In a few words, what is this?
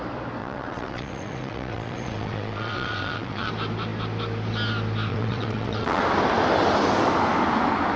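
siren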